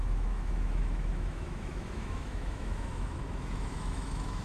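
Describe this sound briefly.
Road traffic passing close by: a steady rumble of vehicles.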